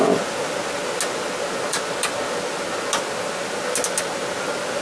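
Light, sharp clicks of oscilloscope controls being worked, about seven at irregular intervals, over a faint steady hum.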